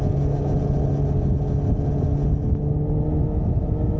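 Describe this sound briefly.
Motorcycle engine running under way, its note rising slowly and steadily as the bike gains speed, over a constant low rumble.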